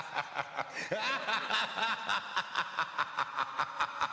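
Rapid, rhythmic giggling laughter in quick bursts, about four or five a second, with squeaky rising-and-falling pitch.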